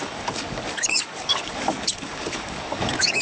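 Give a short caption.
Water sloshing and splashing against a kayak on choppy sea, a rough uneven wash with several short, squeaky high-pitched sounds mixed in.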